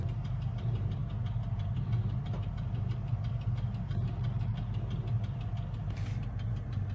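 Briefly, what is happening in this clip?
Triangular chicken spring rolls frying in hot oil in a frying pan.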